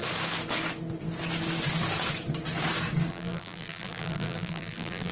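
Aluminium foil crinkling and rustling in irregular bursts as it is handled.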